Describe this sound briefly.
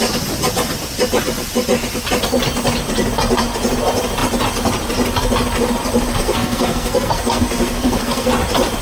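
Small narrow-gauge saddle-tank steam locomotive running along the line.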